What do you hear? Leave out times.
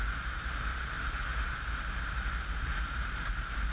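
Motorcycle cruising at highway speed, heard from the rider's camera: a loud, steady rush of wind on the microphone with a deep rumble, mixed with the bike's engine drone.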